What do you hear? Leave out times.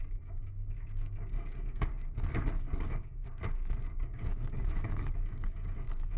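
Off-road vehicle's engine running steadily at low revs while it drives through mud.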